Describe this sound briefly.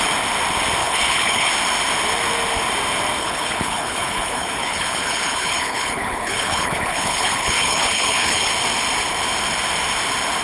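Steady rush of wind over a GoPro microphone in flight under a tandem paraglider, with a few faint clicks.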